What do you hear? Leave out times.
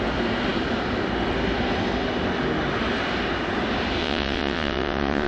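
Rolls-Royce Trent 700 turbofans of an Airbus A330 MRTT Voyager running at idle: a steady jet rush with a faint high whine.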